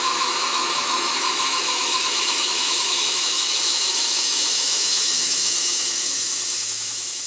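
Knife-making belt grinder (model 4.2) running empty, its motor and abrasive belt making a steady mechanical whir and hiss. The sound fades out near the end.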